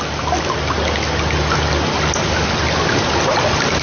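Trickling, splashing water with scattered droplet ticks, fading in and growing slowly louder over a faint low hum.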